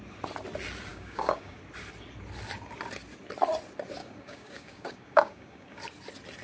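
Paper cups being picked up and set down one by one on a stack: a handful of light, separate taps, the sharpest about five and a half seconds in.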